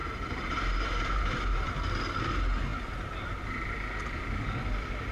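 Motorcycle engine running at low revs while the bike creeps through slow traffic, under a low rumble of wind on the microphone.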